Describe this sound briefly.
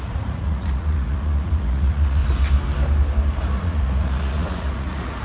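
Outdoor background noise: a low, fluctuating rumble of wind buffeting the microphone, with road traffic beyond, swelling louder in a few stretches.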